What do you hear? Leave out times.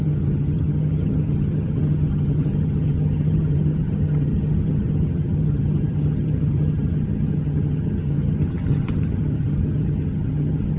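Scania Irizar Intercentury 12.32 bus engine running at a steady cruise, heard from inside the passenger cabin as a deep, even drone with road rumble.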